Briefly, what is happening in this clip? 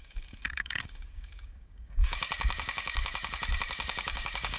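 AK-style airsoft electric rifle firing full-auto: four long bursts of rapid, evenly spaced shots with short pauses between them, the first burst the longest.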